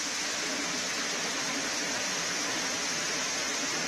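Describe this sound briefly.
Sonalika maize sheller running while shelling corn cobs.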